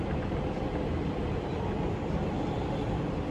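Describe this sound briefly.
R160B subway car running at speed, heard from inside.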